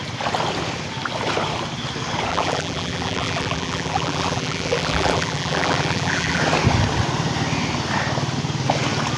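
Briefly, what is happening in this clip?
Footsteps wading through shallow floodwater, a splash or slosh with each step in an even walking rhythm.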